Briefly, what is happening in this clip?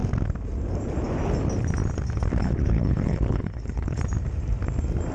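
Mountain bike riding over a rough trail: a heavy, continuous rumble from tyres and wind on the microphone, with many sharp knocks and rattles as the bike hits bumps and stones.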